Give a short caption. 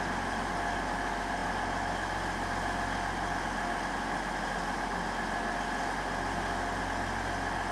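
A train's engine or traction equipment runs steadily with a low hum and a few steady whining tones.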